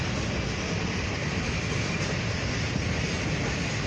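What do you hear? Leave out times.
Freight cars (boxcars and covered hoppers) rolling steadily past, steel wheels clattering over the rails.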